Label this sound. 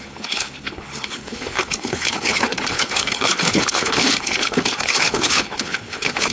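dogs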